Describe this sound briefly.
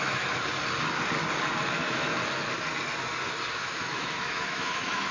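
Model tram running on 00-scale track: a steady whir from its small electric motor unit and wheels rolling on the rails.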